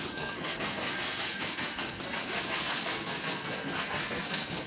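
Freight train of tank cars and covered hoppers rolling past close by: a steady rumble of wheels on rail with clatter from the wheels.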